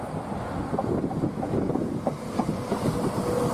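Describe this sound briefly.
Greater Anglia Class 170 Turbostar diesel multiple unit passing close by.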